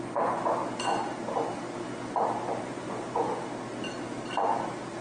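Fresh blueberries being stirred with flour in a glass mixing bowl. Irregular soft knocks and shuffles as the berries tumble against the glass, with a couple of faint clinks.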